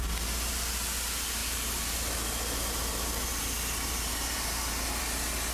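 Pressure washer's engine running steadily at a constant pitch under an even hiss, as the wand sprays water onto a fabric awning.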